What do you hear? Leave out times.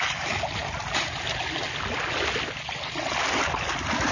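Water splashing and sloshing as a cast net is swished through shallow muddy water to rinse it.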